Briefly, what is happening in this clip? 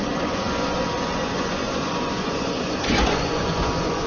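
Robot vacuum cleaner running with a steady whir.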